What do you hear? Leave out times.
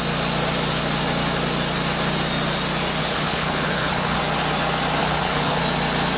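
Wood-Mizer hydraulic band sawmill sawing through a large oak log. The engine runs steadily under load while the band blade hisses through the wood.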